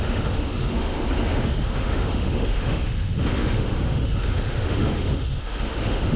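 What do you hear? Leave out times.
Wind rushing over the microphone and the rumble of a mountain bike rolling fast over a rocky trail, a steady loud noise with brief dips.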